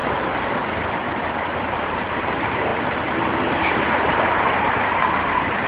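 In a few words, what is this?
traffic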